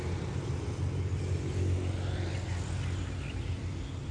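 Diesel truck engine running at low speed as the truck moves along the road, a low rumble that swells about two seconds in and then eases off.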